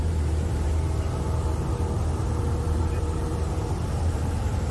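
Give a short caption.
Cessna 170B's six-cylinder Continental engine and propeller droning steadily in flight, heard from inside the cabin.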